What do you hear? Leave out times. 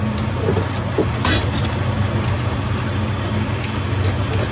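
Scattered plastic clicks and knocks of wiring-harness connectors and a bill validator being handled as the validator is unplugged and lifted out of a soda vending machine door.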